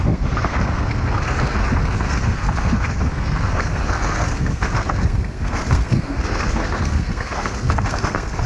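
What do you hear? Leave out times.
Wind buffeting an action camera's microphone, with the rumble and rattle of a downhill mountain bike's tyres and frame over a dirt and rock trail at speed.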